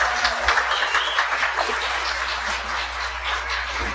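Congregation applauding, the clapping slowly dying away.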